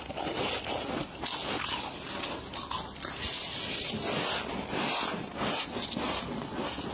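Freezer frost crunching: packed frost is scraped off the inside of a chest freezer by gloved hands and bitten. Many quick crisp crunches, loudest around the middle as a handful is bitten.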